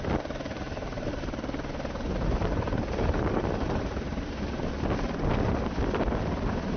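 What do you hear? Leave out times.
Helicopter lifting off and climbing away: steady rotor thudding under a thin, high, steady whine.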